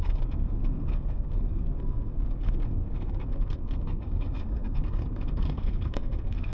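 1988 Ford F-250's 7.3-litre IDI V8 diesel running at low revs, a steady low growl heard from inside the cab.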